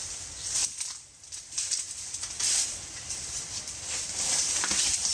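Dry leaves and twigs rustling and crackling in uneven bursts as brush is handled, with a brief lull about half a second in and a few sharp snaps near the end.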